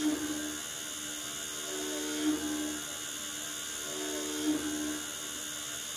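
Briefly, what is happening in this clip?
DIY CNC lathe milling a round bar with a live-tooled end mill: a steady high whine from the spinning cutter.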